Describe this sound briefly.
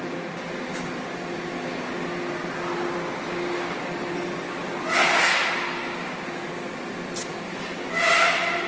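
Steady electrical and mechanical hum of aluminium extrusion plant machinery, with a few faint clicks.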